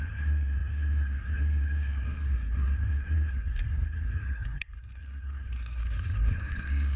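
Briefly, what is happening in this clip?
Can-Am XMR 1000R ATV's V-twin engine running as it is ridden along a muddy trail, with a heavy low rumble and a steady high whine.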